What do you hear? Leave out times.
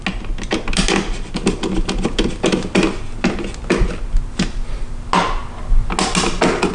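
Hand ratcheting screwdriver clicking rapidly and unevenly as Phillips screws are driven to fasten a car door speaker into its plastic mounting, with small taps and knocks of the tool on the speaker and panel.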